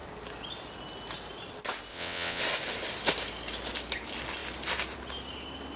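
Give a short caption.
Steady high-pitched insect chorus of crickets or cicadas in tropical forest.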